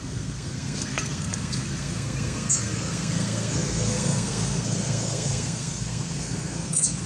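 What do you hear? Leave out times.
Steady low rumble of road traffic.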